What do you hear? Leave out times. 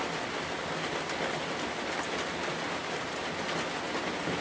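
Steady hiss like rain falling on a surface, with scattered faint ticks.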